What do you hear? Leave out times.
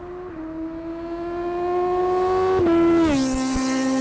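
A superbike with a loud aftermarket exhaust making a high-speed flyby.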